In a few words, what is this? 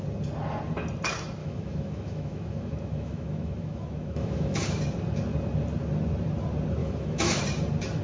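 rumble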